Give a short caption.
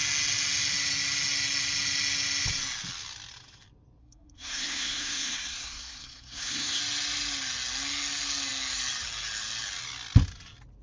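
Cordless drill drilling holes through a copper-clad circuit board: the motor runs with a steady whine in three bursts, a long one, a short one and another long one, its pitch dipping a few times during the last run.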